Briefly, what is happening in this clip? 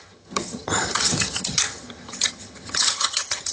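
A Kinder Joy egg being peeled open by hand: its foil seal and plastic shell crinkling in short, irregular bursts with brief pauses between them.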